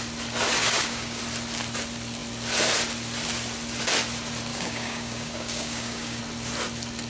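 Cloth rustling in three short bursts as a hand moves over the bedding and the dog, the third a brief sharp knock, over a steady low electrical hum.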